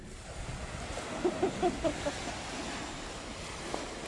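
Surf breaking on a sandy beach, an even rushing noise, with wind buffeting the microphone. A quick run of short pitched sounds comes about one and a half seconds in.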